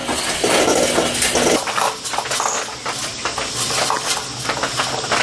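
Burning charcoal briquettes tumbling out of a metal chimney starter into a kettle grill's charcoal pan, clattering. The clatter is heaviest in the first two seconds, then thins to a scatter of small ticks.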